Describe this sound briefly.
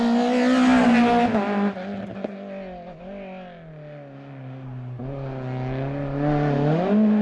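Race car engine revving hard through a cone slalom.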